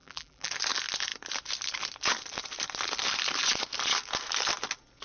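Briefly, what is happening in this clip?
Foil trading-card pack wrapper crinkling and tearing as it is ripped open.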